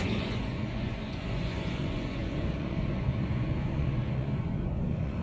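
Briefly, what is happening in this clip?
Steady vehicle engine noise in the background, its low hum shifting in pitch.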